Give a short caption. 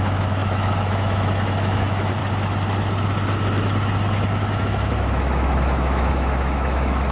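Railway rotary snowplows running as they blast through deep snow: a steady low machine drone under the hiss of snow being thrown, which shifts in pitch several times.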